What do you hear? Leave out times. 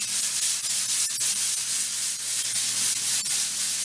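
Cauliflower and mushrooms frying in oil in a non-stick pan: a steady sizzling hiss with scattered sharp pops as the pan is tossed.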